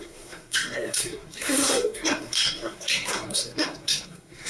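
Close mouth noises of a person eating fish by hand: a string of short, wet sucking and smacking sounds as he pulls the flesh off the bones.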